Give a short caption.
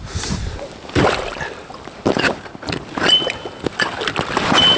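Hatchet chopping pond ice with sharp knocks and ice chunks clattering.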